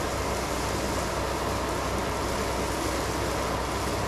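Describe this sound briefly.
Stone slinger truck throwing 3/4-inch crushed stone: a steady rushing rattle of gravel showering down onto the trail and pile, over the truck's engine and conveyor running.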